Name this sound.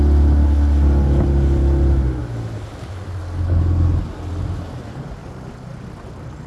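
outboard motor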